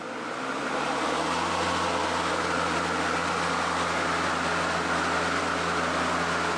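Ryobi 40-volt brushless 20-inch lawnmower (RY40108) switched on with no grass to cut: the motor and blade spin up over the first second or so, then run at a steady speed with a constant low hum.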